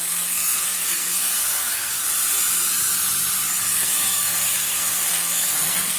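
Electric angle grinder fitted with a sanding disc, running steadily while sanding a wooden surface: a constant motor whine under a hiss of abrasive on wood.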